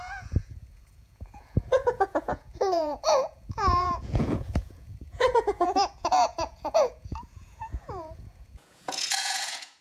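An infant laughing in a run of short bursts that rise and fall in pitch. Near the end, dry dog kibble is poured from a bag into a dog bowl, a brief rattling hiss.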